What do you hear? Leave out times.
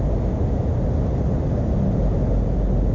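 A small pickup truck drives past close by on a wet lane.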